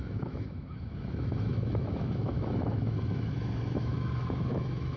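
Hyosung GT650R's V-twin engine running at steady revs under way, picked up through a helmet headset along with wind and road noise. It gets slightly louder about one and a half seconds in.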